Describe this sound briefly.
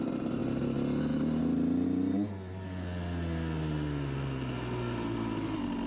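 Kawasaki KX125's 125 cc single-cylinder two-stroke engine being ridden hard, its pitch repeatedly climbing and falling with the throttle and gear changes.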